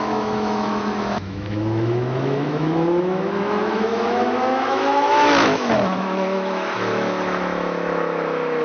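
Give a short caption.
Audi R8's V10 engine through a Eurowise aftermarket exhaust, accelerating hard and revving repeatedly. The note climbs in pitch again and again and drops back between gears or off the throttle, as the car makes several runs past.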